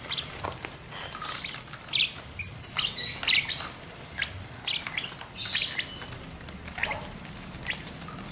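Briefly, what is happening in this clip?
Young lovebird chicks giving many short, high-pitched chirping calls, the begging calls of chicks during syringe hand-feeding.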